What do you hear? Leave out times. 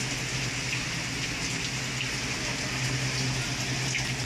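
Water running into a Samsung automatic washing machine, a steady hiss with a low hum under it, showing that the machine now takes in water after its no-water-input fault was fixed.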